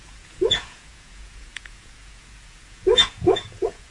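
A small dog on a bed making short, sharp, hiccup-like sounds: one about half a second in, then three in quick succession near the end.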